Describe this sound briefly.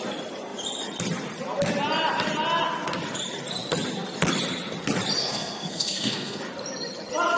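A basketball bouncing on a hardwood gym court amid players running, with players' voices calling out across the court, all echoing in a large hall.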